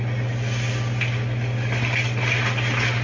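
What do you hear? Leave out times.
Steady low hum of a kitchen range hood fan.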